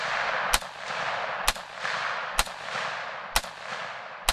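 Rifle shots from a PSA AR-10 in .308 fitted with a cheap angled 'dragon'-style muzzle brake: five shots about a second apart, incredibly loud, each followed by a long echo that fades before the next.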